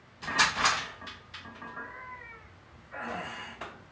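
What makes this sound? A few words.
human breathing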